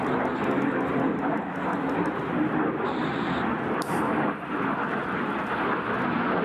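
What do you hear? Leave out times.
A Yakovlev Yak-130's twin turbofan engines running loud and continuous as the jet manoeuvres through aerobatics. The jet noise is dense and unbroken.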